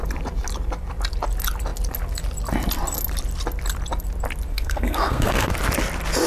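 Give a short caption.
Close-up chewing and biting of chicken leg meat, wet and irregular.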